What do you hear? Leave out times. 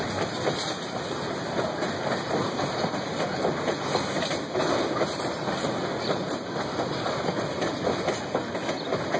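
Tank cars of a freight train rolling past, steel wheels clicking and rumbling steadily over the rails.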